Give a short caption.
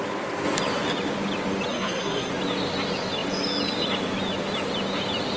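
Birds chirping and waterfowl calling over a steady hum, with a fast, faint ticking in the later part.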